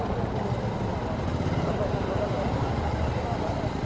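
Several motorcycle and scooter engines idling together in a low steady rumble, with indistinct voices of people talking over them.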